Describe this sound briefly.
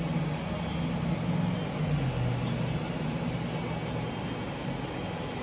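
A steady low drone over a hiss.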